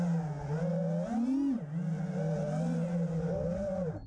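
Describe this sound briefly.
Quadcopter drone's motors and propellers whining loudly, the pitch wavering up and down as it manoeuvres.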